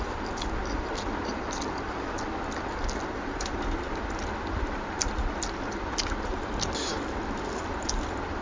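Close-up eating sounds: fingers squishing and mixing basmati rice with egg curry on a banana leaf, and wet chewing, heard as many short sticky clicks over a steady hiss.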